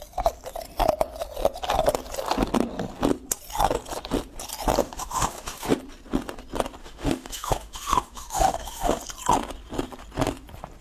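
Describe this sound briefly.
Ice cubes being bitten and chewed.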